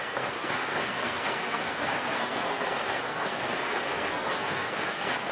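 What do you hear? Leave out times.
A long string of empty coal hopper cars rolling past up a grade. The wheels give a steady rumble with a clickety-clack over the rail joints.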